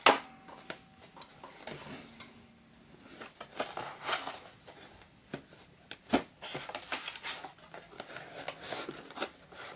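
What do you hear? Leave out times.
Hands handling a cardboard display box.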